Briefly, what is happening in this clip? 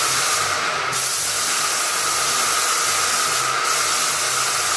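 Paint spray gun spraying primer.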